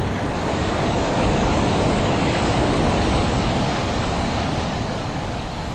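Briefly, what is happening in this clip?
Ocean waves washing in.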